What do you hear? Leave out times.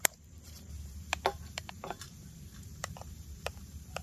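Scattered clicks and knocks of camp cooking utensils: a spoon scraping and tapping against a stainless steel cup as food is spooned into it from a plastic container, over a steady low background hum.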